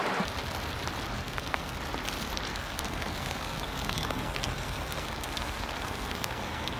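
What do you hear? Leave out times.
Steady rushing of a rocky stream together with the open flame of a small wood gas stove, with a few sharp crackles from the fire.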